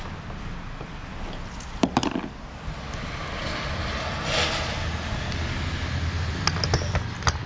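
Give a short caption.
Petrol being pumped into a boat's fuel tank.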